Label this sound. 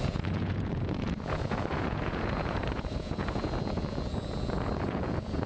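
multicopter drone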